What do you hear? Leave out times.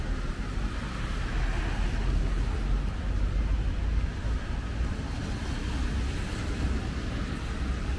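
Heavy rain pelting on an umbrella overhead, a steady even hiss with a continuous low rumble underneath.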